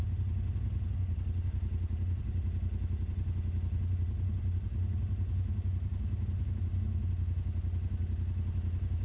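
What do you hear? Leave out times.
Yamaha RMAX 1000 side-by-side's parallel-twin engine idling steadily while the buggy sits stopped.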